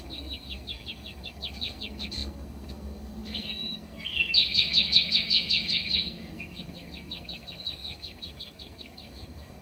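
A songbird singing rapid trills of quick repeated high notes, three trills of about two to three seconds each, the middle one the loudest, over a low steady background rumble.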